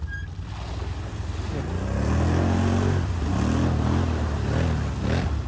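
Quad ATV engine revving as it rides past through shallow water, louder from about one and a half seconds in, with water splashing and spraying from the wheels.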